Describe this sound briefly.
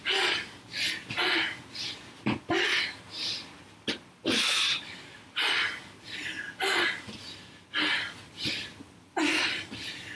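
A woman breathing hard under exertion during high-intensity exercise.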